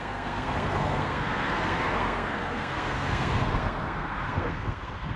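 Cars passing by on a paved road: engine and tyre noise rising to a peak about two and a half to three and a half seconds in, then fading.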